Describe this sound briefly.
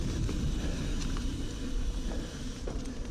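Mountain bike riding on a dirt singletrack, heard from a handlebar camera: a steady low rumble of wind and tyres on the microphone, with scattered clicks and rattles as the bike goes over bumps.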